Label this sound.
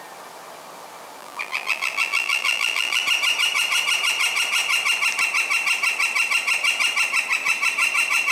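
woodpecker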